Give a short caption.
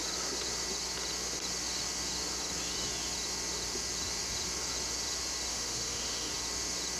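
Steady outdoor insect chorus of crickets or cicadas, a continuous high shrill.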